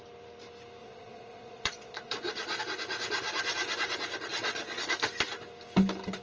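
Hand saw cutting through a clear polycarbonate tube in quick rasping strokes, starting about two seconds in. Near the end the cut goes through and the freed piece of tube gives a few loud hollow plastic knocks.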